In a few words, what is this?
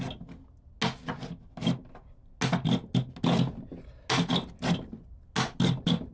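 wood knocking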